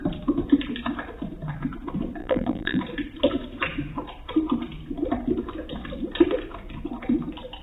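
Thin stream of tap water splashing into a sink basin, heard slowed down with the slow-motion footage, so the splashes come out as a low-pitched, irregular patter of soft plops.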